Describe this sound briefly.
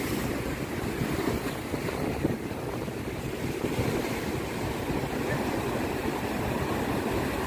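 Rough sea surf breaking and washing over concrete breakwater blocks.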